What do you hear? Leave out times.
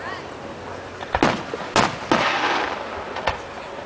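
Aerial fireworks shells bursting: about eight sharp bangs at uneven intervals.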